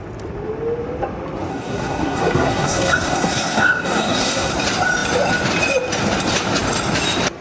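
Tram running on rails: a steady rolling rumble with repeated rail-joint clicks and a faint wheel squeal, cutting off suddenly near the end.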